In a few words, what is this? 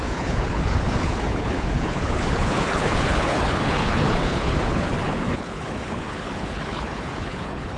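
wind and water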